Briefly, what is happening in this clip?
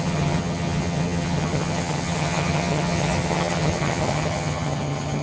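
Chevrolet 454 cubic-inch big-block V8 idling steadily, with a deep, even note.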